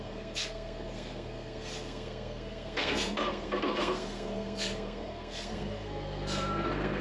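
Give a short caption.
Diesel engine of heavy earthmoving equipment running.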